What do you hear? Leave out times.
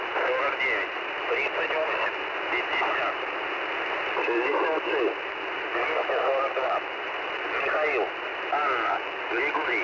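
Shortwave receiver static from the Russian military station 'The Squeaky Wheel' (Al'fa-45) on 5473 kHz, with a weak voice reading out a message of number groups and a code word barely above the hiss.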